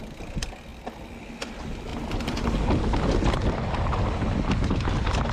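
Mountain bike riding down a dirt trail: tyre and rushing noise that grows louder from about one and a half seconds in as speed picks up, with scattered clicks and knocks from the bike rattling over the terrain.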